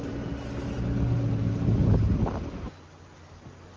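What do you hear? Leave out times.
Wind buffeting the microphone over a tractor engine running.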